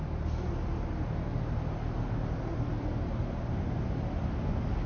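Steady low rumble of vehicle noise, even throughout with no distinct events.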